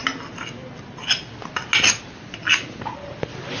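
A handful of faint, short clinks and scrapes of kitchen utensils, spread across a few seconds.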